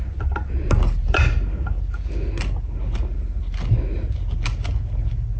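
Scattered light clicks and handling noises of fingers, hackle pliers and fly-tying vise while peacock herl is wrapped along a hook, with one sharp click about a second in, over a faint low hum.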